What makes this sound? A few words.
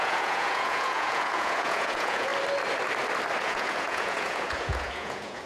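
applause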